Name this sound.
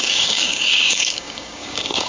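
spinning top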